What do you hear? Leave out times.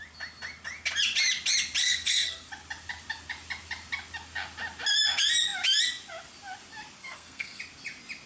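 A pair of Indian ringneck parakeets calling and chattering: repeated bursts of fast, pulsed high calls, several of them loud and some sliding down in pitch, with quieter chatter in between.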